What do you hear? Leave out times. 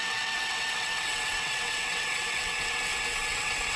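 Cordless drill turning an ice auger (a Heimendinger drill with a Tonar Motoshtorm 130 auger), boring a fishing hole through the ice.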